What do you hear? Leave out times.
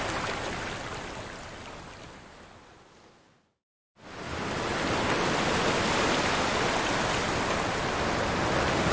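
Sea surf washing in, a steady rush of noise with slow swells.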